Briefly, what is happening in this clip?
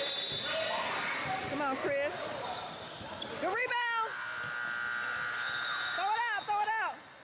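Basketball game on an indoor court.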